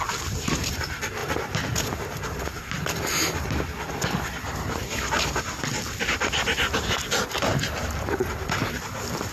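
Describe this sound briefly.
Siberian husky panting as it walks.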